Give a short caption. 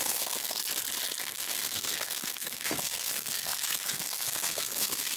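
Clear plastic shrink-wrap being torn and peeled off a Blu-ray case: continuous crinkling.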